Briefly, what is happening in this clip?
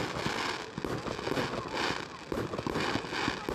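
Fireworks display: a fast, near-continuous run of bangs and crackles from aerial shells bursting overhead.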